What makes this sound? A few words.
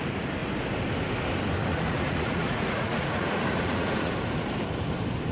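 ocean surf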